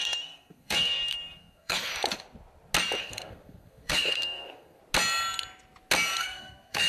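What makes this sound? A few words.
revolver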